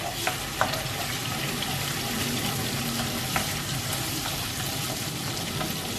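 Ginger-garlic paste sizzling in hot oil in a non-stick frying pan while being stirred with a spatula, with a few light clicks of the spatula against the pan.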